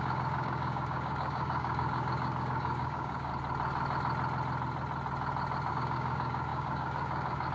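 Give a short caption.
Detroit Diesel 6-71 two-stroke inline-six diesel in a bus idling steadily.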